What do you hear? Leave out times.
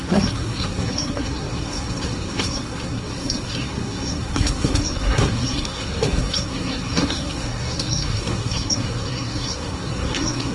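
A bicycle rolling along a concrete sidewalk: a steady rumble of tyres and wind on the microphone.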